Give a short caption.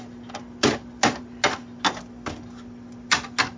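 A small plastic Littlest Pet Shop figure tapped on a plastic toy tabletop.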